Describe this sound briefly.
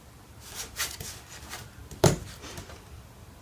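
Kerry Blue Terrier puppy's claws clicking and scuffling on a slate tile floor as it plays, in scattered short bursts.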